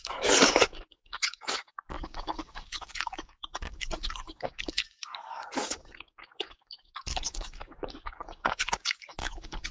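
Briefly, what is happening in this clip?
A person chewing and crunching food close to a clip-on microphone, in irregular bites with a few louder bursts.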